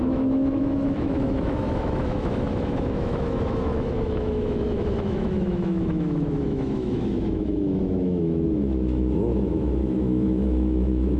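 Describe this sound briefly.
Kawasaki ZX-25R's high-revving 250 cc inline-four running through an aftermarket R9 exhaust.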